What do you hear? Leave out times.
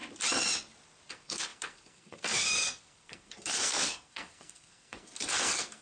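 Screws being turned out of a dishwasher's plastic front legs with a hand screwdriver.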